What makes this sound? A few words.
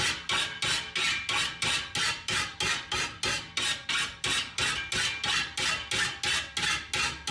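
metal file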